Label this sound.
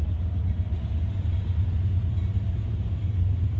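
freight train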